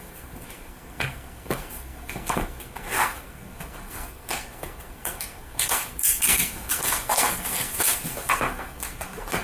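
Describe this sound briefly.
18-19 Upper Deck Artifacts hockey cards being handled and packs opened: a run of short clicks, crinkles and rustles as wrappers are torn and cards are slid and set down on a glass counter.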